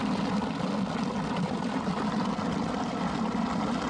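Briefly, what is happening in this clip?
Water pouring steadily from a pipe and splashing into a shallow concrete gutter.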